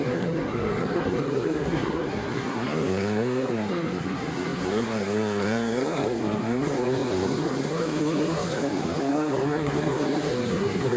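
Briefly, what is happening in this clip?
Stunt motorcycle's engine running throughout, its revs rising and falling over and over as the throttle is worked to hold the bike balanced on one wheel.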